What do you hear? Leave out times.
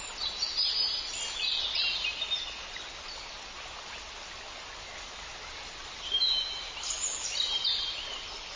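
Nature ambience.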